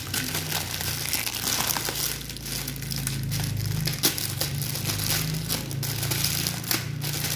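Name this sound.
plastic packaging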